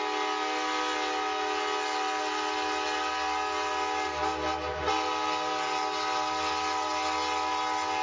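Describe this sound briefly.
Alaska Railroad SD70MAC diesel-electric locomotives leading a passenger train.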